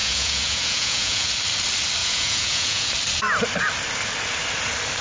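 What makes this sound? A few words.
frying meat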